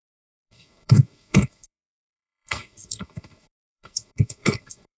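Computer keyboard keys clicking as values are typed: two louder keystrokes about a second in, then small clusters of lighter keystrokes in the middle and near the end, with short silences between.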